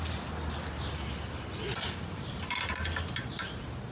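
A few light metallic clinks and taps, about two seconds in and again a little before the end, from the steel exhaust header pipe being handled while heat-wrap tape is wound onto it, over a steady low hum.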